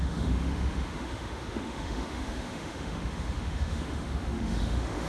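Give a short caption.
Road traffic noise.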